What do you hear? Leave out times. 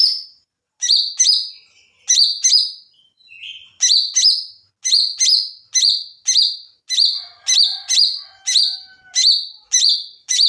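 Caged male green leafbird (cucak ijo mini) singing.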